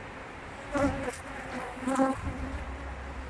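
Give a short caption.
Honeybees buzzing close to the microphone.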